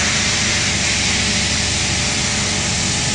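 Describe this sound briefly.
Steady hiss with a faint machine hum underneath.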